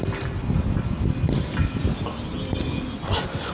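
A man breathing out once, near the end, as he strains through a slow press-up, over a low outdoor rumble with four sharp clicks about a second apart.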